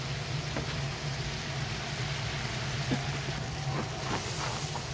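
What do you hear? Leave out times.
Meat sizzling as it browns in hot oil in a cast-iron kazan for plov, a steady frying hiss over a low steady rumble.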